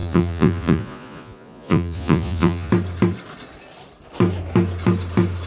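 Drum beats in runs of four or five strikes, about three a second, with a low ringing tone under each run and short pauses between runs.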